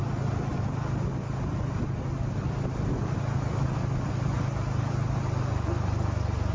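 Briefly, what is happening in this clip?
Steady low engine drone with road and wind noise from the vehicle carrying the camera, cruising at an even speed.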